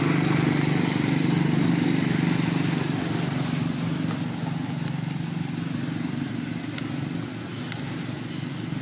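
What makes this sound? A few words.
engine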